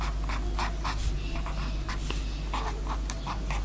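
A pen writing on lined notebook paper: faint, quick scratching strokes as letters are written out, several a second.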